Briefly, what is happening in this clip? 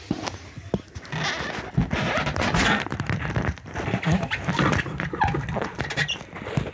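Handling noise from school bus seats being rearranged: rustling and scraping of the vinyl cushions, with several sharp knocks from the seat parts and metal frame.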